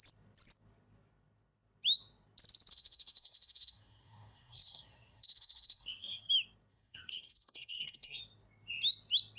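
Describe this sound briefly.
Male Van Hasselt's sunbird (kolibri ninja) singing: a lively string of high, thin chirps and short buzzy trills.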